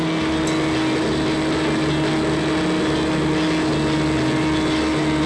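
Easy Star's electric motor and propeller running steadily at a constant pitch, heard through the plane's onboard FPV audio, with a hiss behind it.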